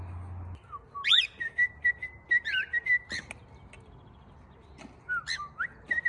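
Cockatiel whistling: two phrases, starting about half a second in and again about four and a half seconds in, each made of swooping notes and a long held, warbling note.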